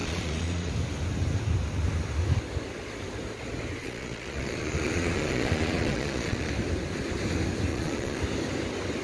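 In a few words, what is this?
ocean waves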